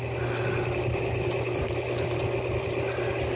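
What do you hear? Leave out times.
Small plastic clicks and taps of a Play-Doh tub and its lid being handled, a few separate clicks, over a steady low hum.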